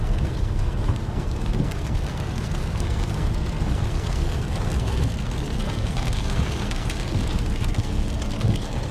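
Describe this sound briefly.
Steady hiss of rain with scattered drop ticks while a vehicle drives on a wet gravel road.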